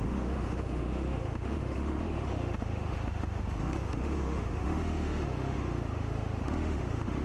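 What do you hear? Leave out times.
Racing ATV's engine running under throttle along a twisting trail, its revs rising and falling with the speed.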